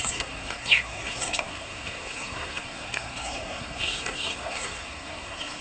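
Several birds chirping and whistling in short, quick calls, some sliding steeply in pitch, with one louder whistle falling in pitch about a second in.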